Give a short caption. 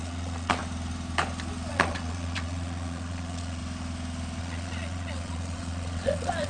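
A small engine running steadily in the background, a constant low hum.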